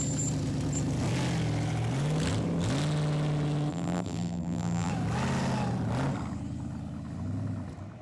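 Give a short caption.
Boss Hoss V8 motorcycles pulling away, the engines revving loudly with their pitch rising and falling several times as they accelerate.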